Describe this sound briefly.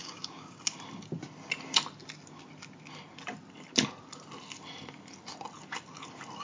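A person eating snow crab legs close to the microphone: soft wet chewing and mouth sounds, broken by scattered sharp clicks and snaps as the crab meat is pulled from the shell and bitten.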